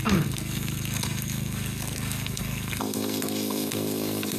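Food frying in a pan, with scattered crackles and pops over a steady low hum. The hum changes abruptly about three seconds in.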